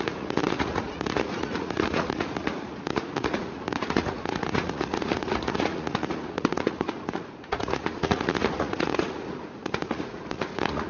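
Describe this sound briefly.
Aerial fireworks display: shells exploding in quick, unbroken succession.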